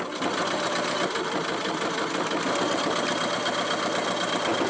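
Electric sewing machine running, its needle stitching rapidly and steadily while bar tacking the fabric; near the end the stitching slows into more distinct strokes.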